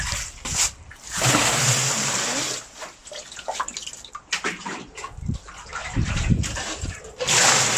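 Water poured from a plastic caddy bin into a plastic bin, splashing in two pours of about a second and a half each, one near the start and one near the end, with low rumbles between them.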